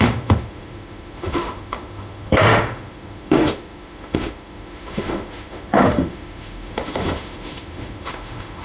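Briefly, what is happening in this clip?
Hands unboxing a new phone, handling its box, packaging and the handset: a string of irregular clicks, taps and light rustles.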